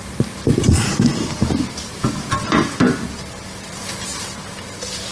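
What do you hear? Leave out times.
Handheld microphone being handled and put down.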